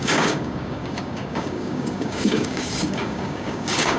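A few short rustles and knocks of wrapped meat being handled, lifted out of a cooler and laid on a smoker's cooking grate.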